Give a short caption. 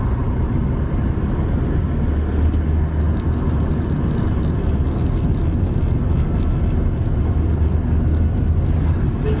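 Dashcam audio of a moving car: steady road and vehicle noise.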